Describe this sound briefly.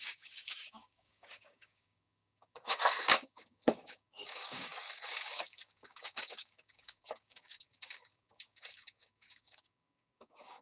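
Plastic wrap being torn and crinkled off a sealed Panini Prizm trading card box as the box is opened.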